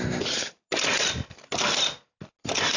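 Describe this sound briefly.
Plywood formwork sheets being slid off a stack and laid onto the deck.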